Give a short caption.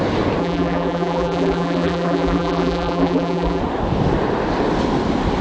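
Surf washing onto a sandy beach, a steady rushing noise, with wind buffeting the microphone.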